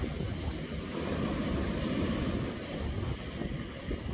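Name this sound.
ocean waves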